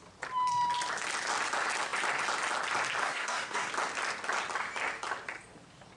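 Audience applauding, starting about half a second in and dying away near the end. A brief steady high tone sounds just as the clapping begins.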